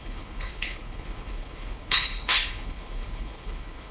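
Fork lowers being slid by hand onto the black upper tubes of a DT Swiss Single Shot 2 one-piece magnesium suspension fork: a couple of faint light clicks about half a second in, then two short brighter rubs around two seconds in, over a low steady hum.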